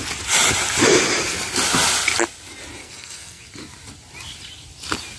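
Dry rice straw rustling and crackling as a large head-carried bundle brushes past close by, loudest in the first two and a half seconds, then fading to a faint rustle with a sharp click near the end.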